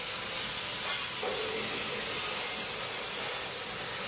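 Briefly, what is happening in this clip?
Spray gun hissing steadily as it sprays EonCoat corrosion-resistant coating onto welded steel joints.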